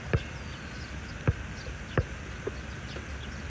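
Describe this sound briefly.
Basketball bouncing on an asphalt outdoor court: single sharp bounces at irregular intervals.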